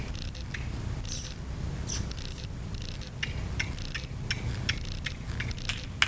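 Hoofbeats of a cob trotting on a packed dirt track: a run of sharp clicks, louder and more regular near the end at about three a second as the horse comes close, over a low rumble of wind on the microphone.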